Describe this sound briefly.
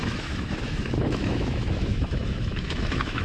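Wind buffeting the microphone as a mountain bike descends a leaf-covered dirt trail, with the tyres rolling over leaves and soil and frequent small clicks and rattles from the bike over bumps.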